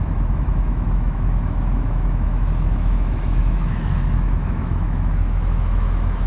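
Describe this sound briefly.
Oil tanker truck's engine running with road and tyre noise, heard from inside the cab as it drives.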